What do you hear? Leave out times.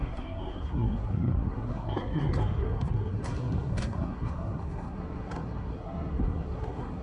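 Outdoor street ambience at a station forecourt: a steady low rumble of traffic.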